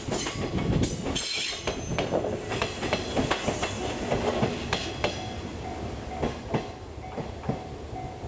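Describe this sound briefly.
A 485-series electric train rolling slowly past over the points on curved track.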